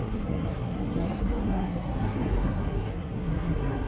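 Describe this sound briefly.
Seoul Subway Line 9 electric train running between stations, heard from inside the carriage.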